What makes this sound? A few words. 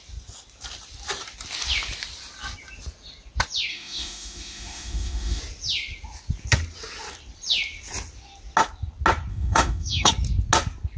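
hammer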